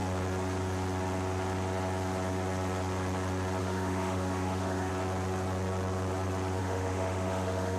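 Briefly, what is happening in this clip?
Airboat's engine and large air propeller running at speed: a loud, steady drone.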